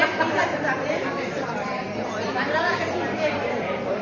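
Indistinct chatter of several people talking among the stalls of a busy fair in a large hall.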